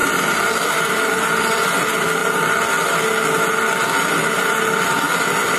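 Hand-held immersion blender running steadily in a pot of cooked lentil soup, puréeing it smooth; the motor stops abruptly at the very end.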